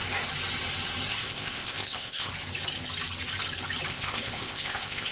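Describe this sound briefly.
Kitchen tap running steadily into a stainless steel sink while a metal utensil is rinsed under the stream.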